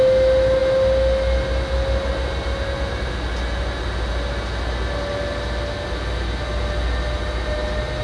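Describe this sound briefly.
Electric train's traction drive whining with a slowly rising pitch as the train accelerates away from the stop, over a steady low running rumble, heard from inside the driver's cab.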